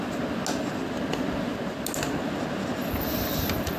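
A few sharp clicks of a computer mouse and keyboard over a steady background hiss: one about half a second in and a quick pair near two seconds.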